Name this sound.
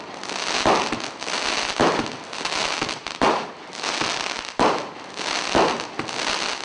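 firework cake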